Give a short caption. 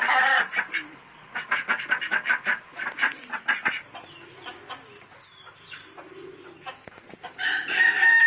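Domestic pigeons cooing and chickens calling.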